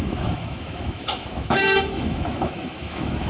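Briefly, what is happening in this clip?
Coach bus's diesel engine running as it drives off a ferry ramp, growing louder as it passes close by.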